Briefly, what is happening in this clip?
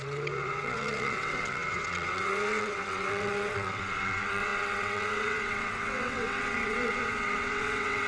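Old Polaris 450cc two-stroke snowmobile engine running under way through deep snow.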